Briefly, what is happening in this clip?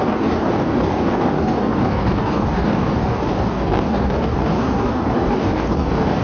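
A car driving at a steady speed: an even, loud rush of road and wind noise that holds the same level throughout.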